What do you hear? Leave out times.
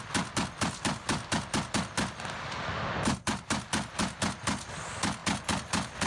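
M2-SLR .50-calibre heavy machine gun firing through an ammunition belt.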